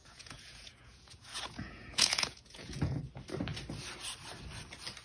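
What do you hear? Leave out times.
Light handling noise of an opened foil booster pack and its trading cards: the wrapper crinkling while the cards are pulled out and fanned by hand.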